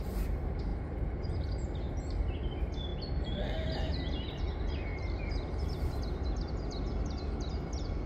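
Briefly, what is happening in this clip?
Steady low outdoor rumble with small birds chirping and twittering throughout, many short high chirps in quick succession.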